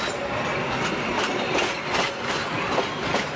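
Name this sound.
train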